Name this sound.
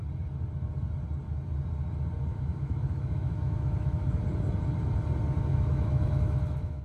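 diesel locomotive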